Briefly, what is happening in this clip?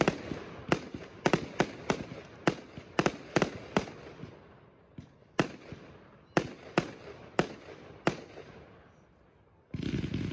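Fireworks going off in quick succession.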